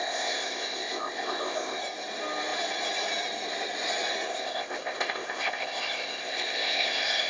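Amtrak Superliner passenger cars rolling past at speed, a steady rush of wheels on rail, heard played back through a tablet's speaker.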